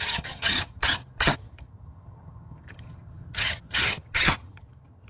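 Cordless drill-driver driving screws to fasten a PVC hoop pipe to a wooden base board, heard as a string of short, sharp rasping bursts in two groups, with a pause of about two seconds between them.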